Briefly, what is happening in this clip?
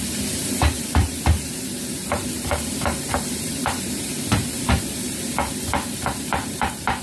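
A cleaver chopping and crushing shallots and garlic on a cutting board, in quick runs of sharp knocks with a few pauses. Under it runs the steady sizzle of fish frying in oil.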